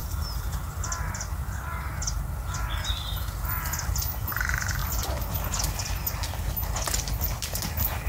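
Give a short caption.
Hoofbeats of a horse trotting on a rubber-chip arena surface.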